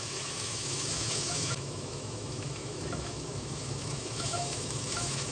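Chopped garlic sizzling in melted butter in a pot as a spatula stirs it. The sizzle softens about two seconds in and picks up again near the end.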